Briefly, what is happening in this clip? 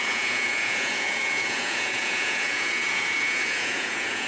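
Hand-held hot-air dryer blowing steadily, its motor giving a constant high whine over the rush of air, as it dries wet watercolour paint on paper.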